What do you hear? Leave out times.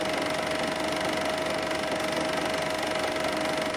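Cine film projector running, its motor giving a steady whine over the even clatter of the film transport.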